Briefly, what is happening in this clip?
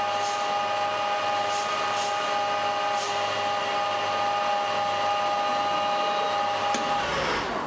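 Knocks and clicks of the lathe's quick-change toolpost being handled.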